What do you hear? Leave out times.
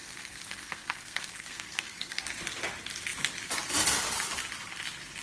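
Thinly sliced potato frying in olive oil in a pan on a gas burner, crackling with many small pops as it starts to crisp.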